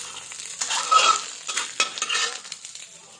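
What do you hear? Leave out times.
Spatula scraping and stirring scrambled eggs in a hot oiled wok, with the eggs sizzling. The scraping strokes are irregular.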